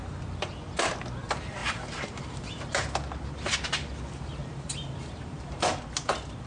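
Hand tools and removed parts being handled during disassembly: a handful of sharp clicks and clacks at irregular intervals, the loudest about half a second in and near the end, over a low steady hum.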